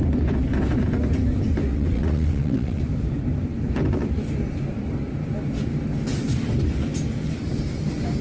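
Low, steady rumble of a city bus in motion, heard from inside, with a couple of brief knocks and rattles.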